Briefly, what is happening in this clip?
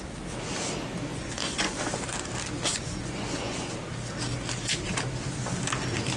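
Pages of a century-old hardcover book being turned by hand: faint, scattered paper rustles and crisp flicks.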